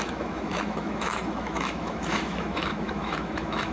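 Homemade potato chip being chewed close to the microphone, with faint crunches coming irregularly, about twice a second.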